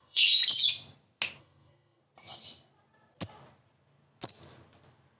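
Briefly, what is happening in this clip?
Lovebird calling.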